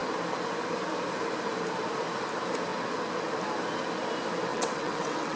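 A few faint key clicks as a command is typed on a laptop keyboard, over a steady background hum.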